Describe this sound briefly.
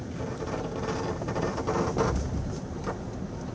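A car driving at low speed: a steady engine and road hum.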